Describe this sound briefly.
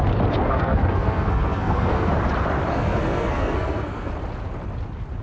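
Glacier calving: a large mass of ice breaking off a glacier face and falling into the sea, a long rush of collapsing ice and splashing water.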